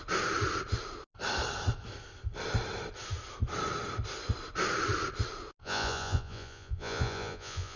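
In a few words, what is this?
breathing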